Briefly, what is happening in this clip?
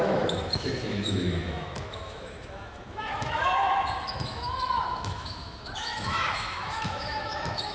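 Sounds of live basketball play on a hardwood court: a basketball bouncing, short squeaks of sneakers, and players' voices calling out across the hall.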